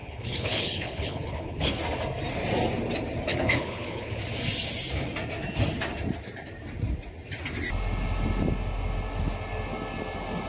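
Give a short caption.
Train sound.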